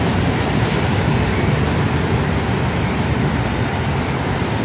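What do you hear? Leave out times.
A new low-floor city tram approaching on its rails and drawing up close, over steady road traffic noise.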